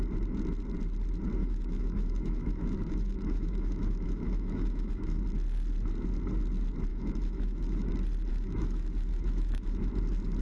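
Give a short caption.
Hardtail mountain bike riding along a fire trail, heard from its own moving camera: a loud, steady low rumble of wind buffeting the microphone mixed with tyre noise from the trail surface.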